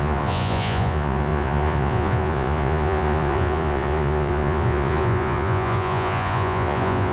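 CSX diesel locomotive running at low speed: a deep engine rumble with a steady whine over it, and a short sharp hiss of air about half a second in.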